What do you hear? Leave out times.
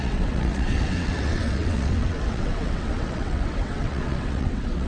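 Town street ambience: a steady low rumble of passing traffic.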